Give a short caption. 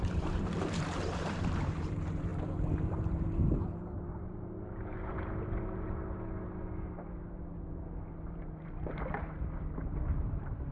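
Propeller engine of a small home-built light sport seaplane flying low over the water: a steady drone whose pitch bends up and down a little as it moves.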